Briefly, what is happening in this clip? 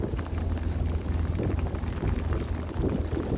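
Water splashing and gurgling against a sailboat's hull, an irregular crackly wash over a steady low rumble.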